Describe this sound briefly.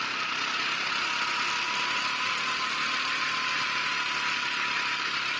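Racing kart engine running at speed, its pitch rising and falling gently with the throttle through the corners, under a steady loud hiss of engine and rushing air.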